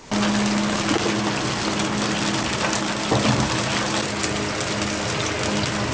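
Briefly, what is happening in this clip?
Running, splashing water over a steady low hum.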